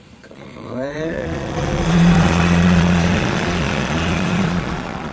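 Light dump truck's diesel engine pulling away and driving past: the pitch rises as it accelerates, then holds steady, loudest in the middle and fading near the end. A few faint clicks come before it.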